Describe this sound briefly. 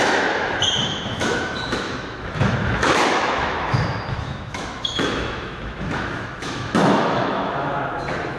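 Squash rallies on a hardwood court: a squash ball smacked by racquets and hitting the walls in quick runs of sharp hits, with short squeaks of court shoes on the wooden floor. There are pauses between the runs.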